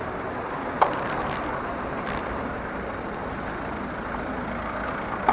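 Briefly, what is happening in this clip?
Steady road-traffic noise from the cars around the bicycle.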